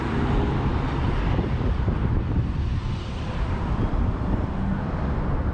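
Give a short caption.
Road traffic going by, swelling as vehicles pass, with wind rumbling on the microphone.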